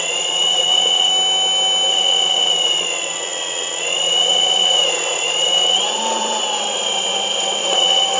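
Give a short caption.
Cordless drill driving a screw through the aluminum end piece of a gutter guard into the gutter, set on its lowest torque setting. The motor whines steadily, its pitch dipping and rising a little.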